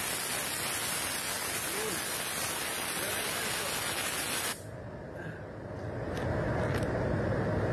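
Compressed air hissing out of a SATA RP spray gun held open, a steady whistling hiss that cuts off abruptly about four and a half seconds in, leaving a lower steady background noise.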